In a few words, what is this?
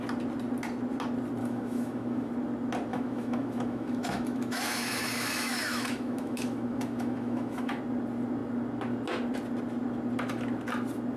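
electric screwdriver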